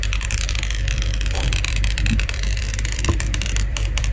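Paper protective wrap being peeled off a phone's glass screen: a sharp tick as the tab is pulled, then a soft crackling peel that thins out to a few scattered crackles after a couple of seconds.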